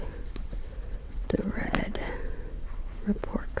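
Soft whispering with a few light clicks, as a felt-tip highlighter marker is worked over a lined paper list.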